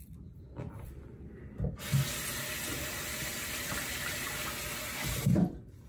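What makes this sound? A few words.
water tap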